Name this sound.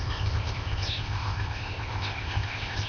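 tractor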